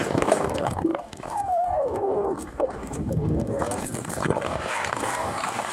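Pool water splashing and gurgling around a camera held at the surface, dipping in and out of the water, with many small crackles and a brief falling tone about two seconds in.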